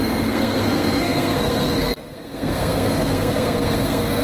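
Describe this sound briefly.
Paint mixer running, its spinning shaft churning thick white distemper in a drum.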